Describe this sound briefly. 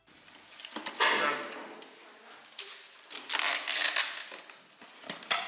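Clear packing tape being pulled off a hand-held roll in several rasping rips and pressed down onto a cardboard box to seal it.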